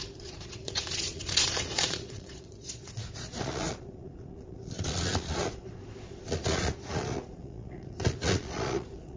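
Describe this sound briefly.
Knife slicing through a sweet onion on a wooden cutting board: a crunchy cutting stroke.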